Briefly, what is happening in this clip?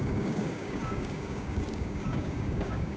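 A train passing close by, its wheels clattering over the rail joints.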